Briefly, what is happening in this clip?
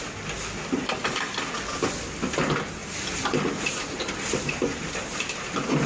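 Irregular clicks, knocks and rattles of plastic and metal as the evaporator coil of a split air conditioner's indoor unit is worked out of its plastic housing and clips by hand. The coil is stiff to free.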